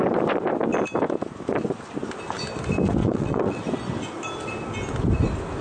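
Gusts of wind buffeting the microphone, with faint high ringing tones like a wind chime in the middle.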